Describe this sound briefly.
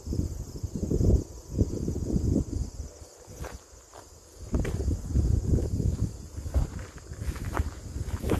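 Footsteps through grass, with wind rumbling on the microphone.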